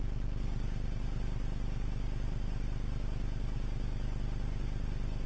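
CNC router running steadily while a 1/32-inch end mill bores into two-ply acrylic: a low machine hum with a fast, even flutter and a faint high whine.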